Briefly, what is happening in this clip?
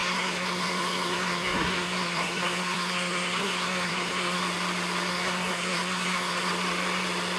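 Countertop jug blender running steadily at one speed, blending a smoothie.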